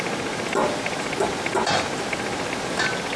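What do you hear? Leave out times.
A runny egg, orange-juice and butter mixture is poured and scraped with a silicone spatula out of a stainless steel mixing bowl into a saucepan. It is a soft, quiet pour broken by a few light, sharp taps of the spatula and bowl against metal.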